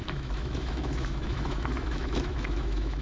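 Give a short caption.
Mountain bike riding along a dirt trail: a steady low rumble of tyres and wind noise, with frequent small rattles and clicks from the bike.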